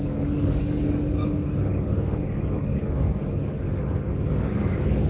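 Steady low rumble of background noise, with faint sounds of a felt-tip marker writing on a whiteboard.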